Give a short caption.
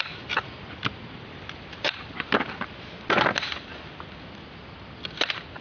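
Small kitchen knife cutting a red onion on a wooden board: irregular sharp taps and clicks as the blade goes through and strikes the wood.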